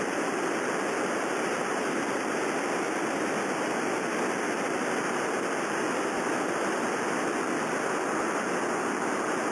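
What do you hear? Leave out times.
Whitewater rapid pouring steeply between boulders.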